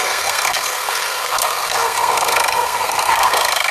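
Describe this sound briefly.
A hammer knocking on the wooden strips of a lattice door frame, several separate sharp blows, over steady workshop noise.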